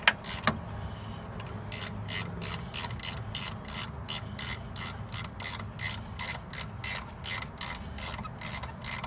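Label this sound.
ratchet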